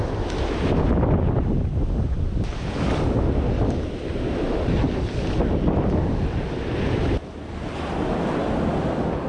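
Wind buffeting the microphone over surf breaking on the shore, with the rustle of a rain jacket sleeve brushing the camera. The low wind rumble drops suddenly about seven seconds in.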